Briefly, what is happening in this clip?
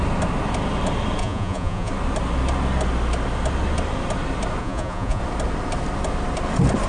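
Car heard from inside the cabin: first a quiet steady low engine idle while stopped.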